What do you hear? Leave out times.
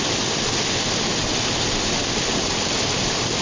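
Crushed-stone ballast pouring and rattling through a conveyor chute on a ballast cleaning machine, a steady rush of stone over machinery.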